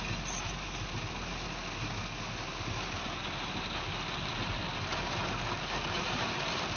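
Heavy rain beating on a car's roof and windshield, heard from inside the cabin as a steady, even rush, with the low hum of the idling engine underneath.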